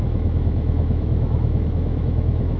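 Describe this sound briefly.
Motorcycle engine idling steadily, a low even running note with no revving.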